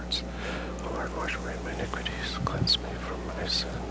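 A man's low, whispered prayer, mostly hissing s-sounds with the words indistinct, over a steady low hum.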